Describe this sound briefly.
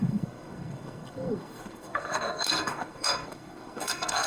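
Chopsticks and utensils clicking against plates and dishes during a meal, with small eating sounds.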